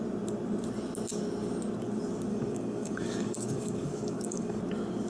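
A few small clicks and light rustling from fingers handling a homemade battery pack of taped AA cells bound with a rubber band, with two sharper clicks close together about half a second in, over a steady low hum.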